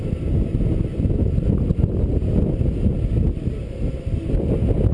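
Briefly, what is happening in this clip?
Wind buffeting the microphone of a camera riding on a moving Segway: a loud, steady low rumble.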